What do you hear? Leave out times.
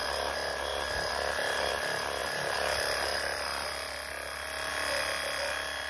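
WORX Hydroshot battery-powered portable sprayer running steadily, its pump motor giving an even whine while it mists cleaning solution onto the carpet.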